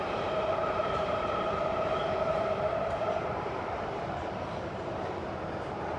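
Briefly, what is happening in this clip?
London Underground 1972 Stock train heard from inside the car while running through a tunnel: a steady rumble of wheels on rail under a whine from the traction motors and gears that drifts slowly up and down in pitch.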